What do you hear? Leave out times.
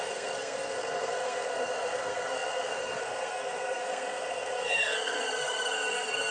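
Hydraulic pump of a 1:8 scale Caterpillar 390D model excavator running with a steady whine as the bucket is moved.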